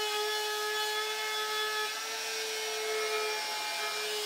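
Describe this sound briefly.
DeWalt compact router running at speed as its bit cuts a juice groove into an end-grain hardwood cutting board: a faint, steady whine whose pitch wavers slightly as the bit loads in the wood. It is being fed counterclockwise, so the bit grabs the wood and pushes the router off the jig's edge.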